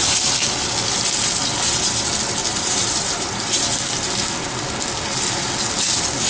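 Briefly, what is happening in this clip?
Dry-aged rib eye steak sizzling in a smoking-hot skillet of butter and olive oil: a steady frying hiss with frequent sharp crackling pops.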